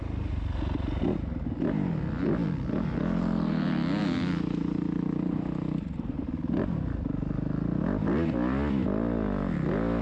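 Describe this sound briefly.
Yamaha YZ250F motocross bike's single-cylinder four-stroke engine heard from on the bike while it is ridden around a dirt track, revving up hard and dropping back again and again as the rider accelerates, shifts and rolls off for corners.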